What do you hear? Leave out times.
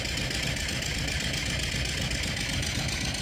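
Antique-reproduction steam engine (3-inch bore, 4-inch stroke) running steadily on steam from a coal-fired boiler, with a fast, even beat.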